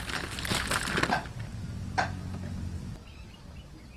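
Crispy deep-fried rat pieces tumbling out of a plastic colander onto a banana leaf: a dense, dry crackling rattle that stops about a second in, followed by a single sharp click about a second later.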